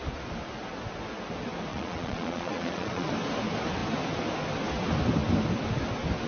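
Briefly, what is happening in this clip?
Sea surf washing into a narrow rocky cove.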